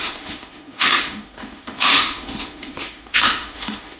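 A cable being pushed and pulled through a motorcycle's plastic front fairing frame: hand-handling sounds of the cable rubbing and knocking against the plastic, with three sharp clattering scrapes, about a second in, two seconds in and near three and a half seconds, and small ticks between.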